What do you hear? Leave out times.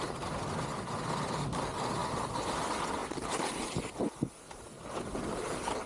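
Touring skis sliding and scraping over wind-packed snow on a fast downhill run, the noise swelling and easing with each turn, mixed with wind rushing over the helmet-mounted microphone.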